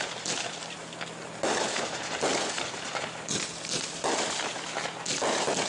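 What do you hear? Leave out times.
Consumer aerial fireworks, a multi-shot cake, firing a long run of shells.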